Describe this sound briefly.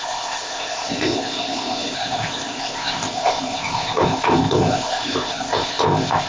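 A spatula stirring and scraping food in a cooking pan, with several sharp knocks against the pan.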